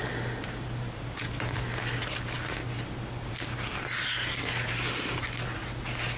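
Paper sticker sheets in a sticker book being flipped and handled: paper rustling and crinkling with scattered light clicks and taps, heaviest about three and a half to four and a half seconds in, over a steady low hum.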